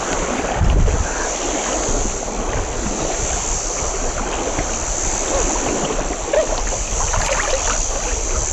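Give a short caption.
Shallow seawater sloshing and splashing around a person's legs as they wade, with scattered small splashes.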